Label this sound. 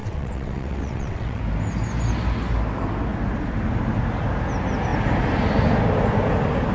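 wood stove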